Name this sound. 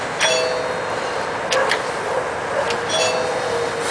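doorbell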